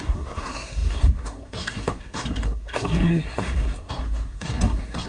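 Footsteps and handling noise from a handheld phone carried by a person walking through a house: an uneven low rumble with scattered small knocks and clicks. A short murmur of voice comes about halfway.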